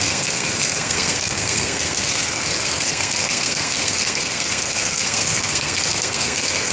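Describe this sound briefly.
Steady rain falling on wet pavement: an even hiss of many drops striking the hard, wet surface.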